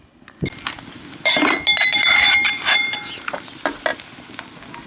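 A metal spoon clinking and scraping against a brass bowl and a steel wok, with a metallic ring, as ground walnuts are spooned into the pan; the clinks bunch together between about one and a half and three seconds in.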